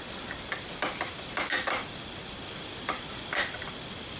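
A handful of faint, irregular clicks as a screwdriver drives a screw into the steel receiver of a lever-action rifle, fitting a saddle ring.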